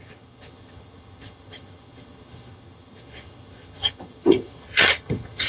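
Felt-tip pen writing on spiral-notebook paper: faint, scattered scratchy strokes, then a few louder scrapes in the last second and a half.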